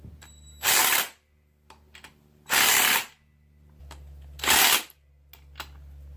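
Yellow DeWalt cordless impact wrench hammering the Loctited carrier bearing cap bolts of a Ford 9-inch third member back down, in short bursts about two seconds apart, three of them, with a fourth starting at the very end.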